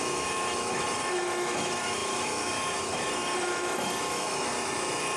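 Sandt 20-ton hydraulic clicker press running under load: a steady hum and whine from its electric pump motor and built-in phase converter, with a few light knocks.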